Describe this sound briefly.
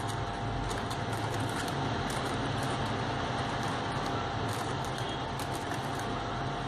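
Small, scattered rustles and crinkles of crepe paper and floral tape being handled, as tape is wound around a wire flower stem. They sit over a steady hiss with a faint hum.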